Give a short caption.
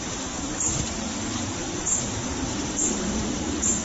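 An insect chirping.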